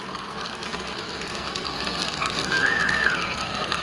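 Countertop blender running steadily, grinding grated coconut with water into coconut milk. A short whistle-like note rises and falls about two and a half seconds in.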